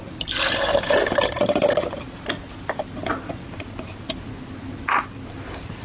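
Soaked soap nuts and their sudsy soaking water poured from a glass bowl into a plastic blender jar: a splashing pour of about a second and a half. A few light knocks follow.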